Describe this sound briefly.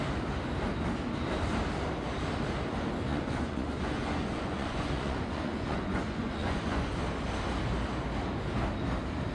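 R46 subway train pulling into an underground station: a loud, steady rumble of steel wheels on rail that slowly fades as the train slows to a stop.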